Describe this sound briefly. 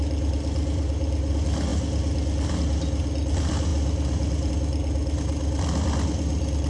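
Off-road rock crawler's engine running steadily at low revs while it crawls over boulders, with short rises in revs and scattered clatter.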